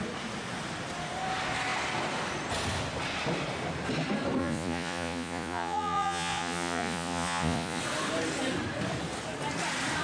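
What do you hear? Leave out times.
Ice hockey rink during play, heard close to the boards: shouting voices over a steady rink din. Sharp clacks of sticks and puck come now and then.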